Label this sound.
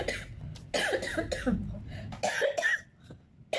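cough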